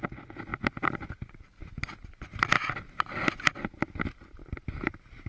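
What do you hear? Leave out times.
Scuffs and scrapes of gloved hands and boots on granite while scrambling up a rock slab, with clothing rustle and a low wind rumble. The scuffing comes in irregular clusters, with a couple of short lulls.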